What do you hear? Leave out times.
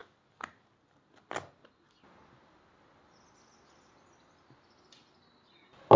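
A few brief, soft scrapes as a pat of butter is rubbed over the crisp baked crust of a meat pie.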